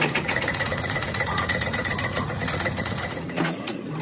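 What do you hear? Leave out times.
Metal lathe running faintly.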